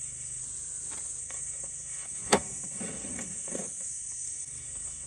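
Plastic storage crates being handled on a truck's flatbed: one sharp knock about two seconds in, then a second of scraping and bumping. A steady high insect drone runs underneath.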